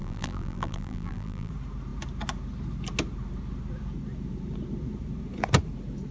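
Mitsubishi Outlander's engine idling, heard from inside the cabin as a steady low hum. Scattered light clicks and rattles come through it, and a sharper knock comes about two-thirds of the way through.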